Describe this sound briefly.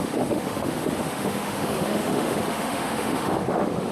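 Wind buffeting the microphone in uneven gusts, over road noise from moving along a paved-stone street.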